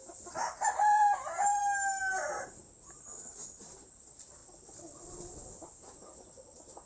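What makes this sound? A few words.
rooster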